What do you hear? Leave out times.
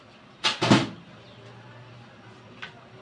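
Kitchen clatter of cookware and utensils.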